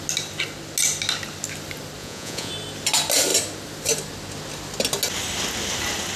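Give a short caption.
Spices sizzling in hot oil in a small steel tempering ladle.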